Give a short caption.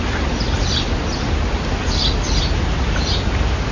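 Woodland ambience: birds chirping, many short high chirps scattered through a faint steady background noise.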